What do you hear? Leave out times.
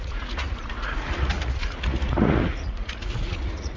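Mountain bike riding fast over an asphalt pump track: heavy wind buffeting on the camera microphone with tyre noise, and sharp knocks and rattles from the bike over the rollers.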